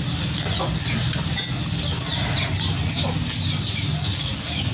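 Birds chirping continuously: many short, high, falling chirps one after another, over a low steady hum.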